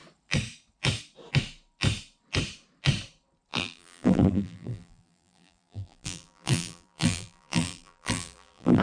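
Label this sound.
mallet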